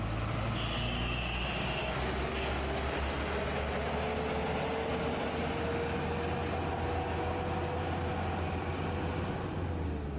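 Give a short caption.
Light diesel truck engine running as the truck passes.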